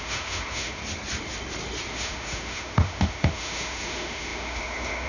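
A hand strokes a dog's fur with light, even rustling, then pats its side: three soft thumps close together about three seconds in.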